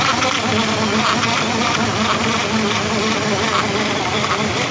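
A flying insect buzzing, its fairly low hum wavering in pitch as it moves about, with a few faint light clicks scattered through.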